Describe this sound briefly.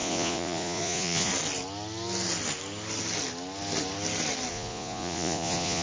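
Mitsubishi TL33 two-stroke brush cutter running and cutting grass with serrated nylon trimmer line. The engine pitch rises and falls repeatedly as the line bites into the grass and frees up again.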